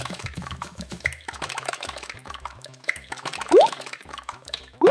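Thick slime squelching and crackling as it oozes out of a tub, with a short rising squelch of trapped air about four seconds in.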